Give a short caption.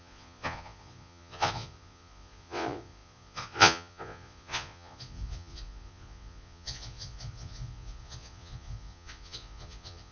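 Scattered sharp clicks and taps of painting supplies being handled on a tabletop as paint is put out on a palette.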